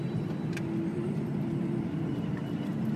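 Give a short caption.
Steady road and engine noise heard inside a moving car's cabin, with a few faint clicks.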